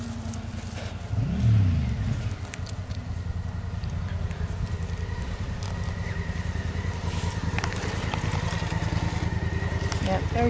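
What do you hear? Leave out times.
A motor vehicle's engine idling nearby.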